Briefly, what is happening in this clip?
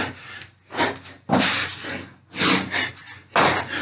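A person doing burpees: an irregular series of short thuds and scuffs as hands and feet land on the floor.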